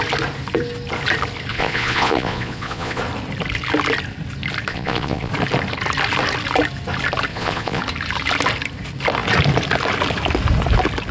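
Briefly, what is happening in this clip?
Water sloshing and splashing in a tub as hands dunk, squeeze and crumble a dry red dirt cake, with gritty crackling as the dirt breaks apart in the water.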